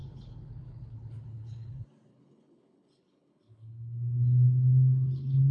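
Birds chirp in short, scattered calls over a low, steady hum. The hum cuts off about one and a half seconds in and comes back louder about three and a half seconds in.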